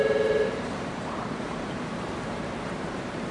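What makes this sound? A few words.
beep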